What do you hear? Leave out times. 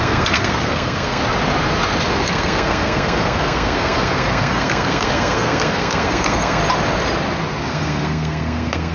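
Busy city street traffic: buses and cars running past with a steady rush, the low hum of heavy engines swelling and fading in two long stretches. A few sharp clicks or knocks stand out now and then.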